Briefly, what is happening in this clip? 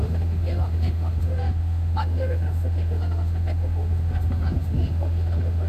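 A speedboat's engine runs under way with a loud, steady low drone, and a woman talks over it throughout.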